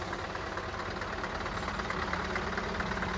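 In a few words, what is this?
truck engine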